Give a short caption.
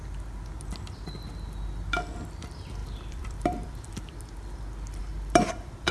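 A nonstick pan and utensil clink and scrape against a ceramic plate as stir-fried shrimp and mushrooms are slid onto it. There are scattered light clinks with a short ring.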